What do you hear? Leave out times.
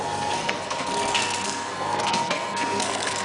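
Automatic multi-grain cereal packaging machine running: a dense, continuous clatter of rapid clicks and knocks from its mechanisms, over a steady high-pitched hum.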